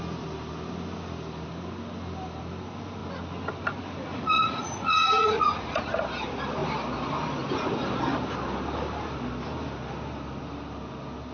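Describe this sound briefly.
Street traffic with vehicle horns.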